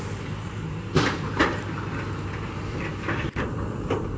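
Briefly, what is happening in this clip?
Twin ALCO diesel locomotives approaching with a steady low engine drone.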